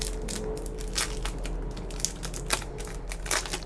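Thin clear plastic sleeve crinkling and crackling in irregular bursts as it is worked off a small speaker by hand.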